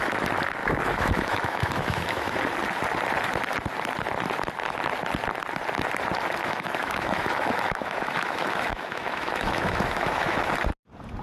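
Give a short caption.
Rain falling on a plastic raincoat close to the microphone: a steady, dense crackle of drops.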